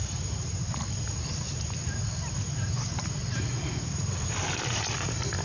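Steady high-pitched drone of insects. Sharp knocks of handling noise sound just after the start, as a baby macaque's hand reaches into the lens. Another cluster of clicks comes about five seconds in.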